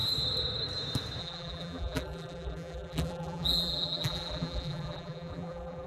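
Volleyball bounced on a gym floor, a sharp knock about once a second, before a serve. A steady high-pitched tone comes in at the start and again about halfway through, fading each time.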